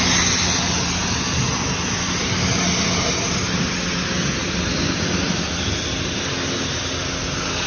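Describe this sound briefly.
Self-serve car wash pressure-washer wand spraying a fiberglass boat: a steady hiss of high-pressure water with a low machine hum beneath, swelling briefly a few times.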